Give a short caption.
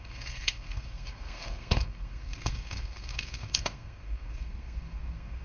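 Handling noise from gloved fingers turning a steel-bracelet watch.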